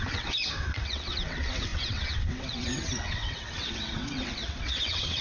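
Birds chirping: many short, high calls in quick series over a low rumble.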